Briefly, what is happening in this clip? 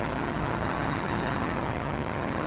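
Diesel locomotive running steadily as it hauls a passenger train away, heard together with a steady rumble of background noise.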